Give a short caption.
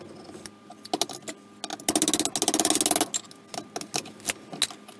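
Small metal carburettor parts and a screwdriver clicking and clinking irregularly as a Holley four-barrel carburettor is taken apart by hand.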